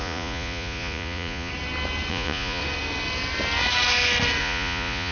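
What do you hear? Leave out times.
The twin small electric motors and propellers of a Silverlit X-Twin Turbo-Fury RC plane buzzing in flight: a thin, high whine whose pitch drifts up and down as it circles.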